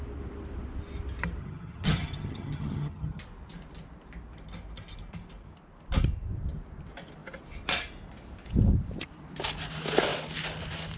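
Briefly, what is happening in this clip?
A metal wire cage bird feeder being handled while suet fat balls are dropped into it: a run of sharp knocks and clatter, about six in all.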